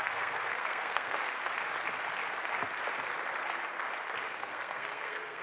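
Audience applauding, steady and then fading out near the end.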